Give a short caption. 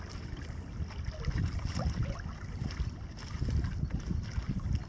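Wind buffeting the microphone in irregular low gusts, with small water splashes and lapping on calm lake water.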